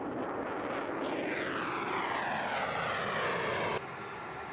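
Fighter jet climbing out on afterburner: loud jet noise with crackle, its pitch sliding down as it pulls away. About four seconds in it cuts off abruptly to a quieter steady noise.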